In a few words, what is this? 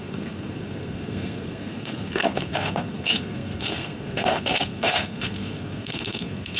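plastic container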